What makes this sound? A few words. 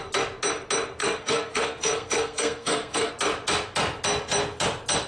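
hammer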